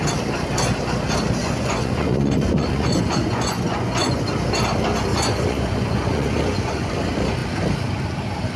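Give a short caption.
Steady engine and road rumble of vehicles moving slowly, with a loaded cargo truck running just ahead.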